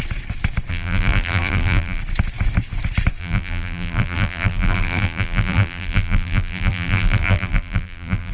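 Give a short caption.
Mountain bike rolling over bumpy snow-covered ground.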